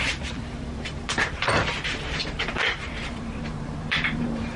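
A few sharp knocks and clunks, about four, spaced roughly a second apart, with some rustling in between, from someone handling things and moving about at a workbench. A steady low hum runs underneath.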